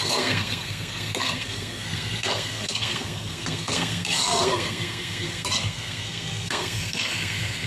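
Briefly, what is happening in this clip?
Spatula stirring and scraping chunks of chicken, carrot and potato through a thick tomato-based sauce in a frying pan.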